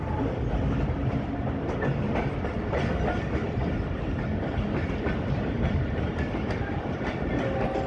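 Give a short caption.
Bolan Mail passenger train running, a steady rumble with the clickety-clack of wheels over rail joints.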